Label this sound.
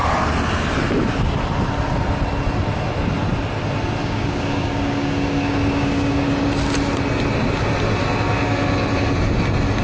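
diesel locomotive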